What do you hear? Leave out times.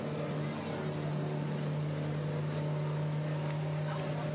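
Engine of a river cruise boat running steadily under way, a constant low drone with a haze of water and wind noise.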